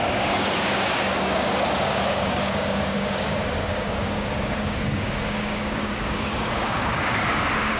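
Scania V8 diesel truck engine running on the road: a steady drone over a wash of wind and road noise. The engine note changes about seven and a half seconds in.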